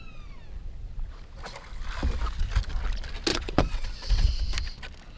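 Water slapping around a bass boat, with clicks and knocks of rod and reel handling as a bass is hooked and swung aboard. A bird gives a falling call at the start, and a short falling voice-like exclamation comes near the end.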